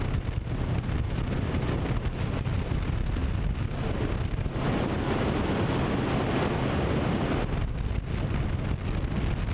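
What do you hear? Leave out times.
Honda CB500X's parallel-twin engine running while riding, mixed with wind rushing over the onboard camera microphone.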